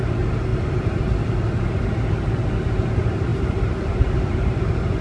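Cabin noise inside a Boeing 747-400 rolling on the ground, its Rolls-Royce RB211 engines at low power: a steady low rumble with a steady hum over it.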